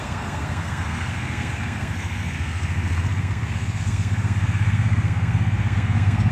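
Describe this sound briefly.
A low engine drone that grows steadily louder, over the hiss of a lawn sprinkler's spray.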